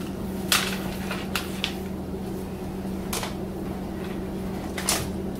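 Several scattered light clicks and taps from a wooden spoon stirring thick cake batter in a plastic bowl and chocolate chips dropping in, over a steady low hum.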